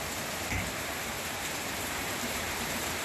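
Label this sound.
rain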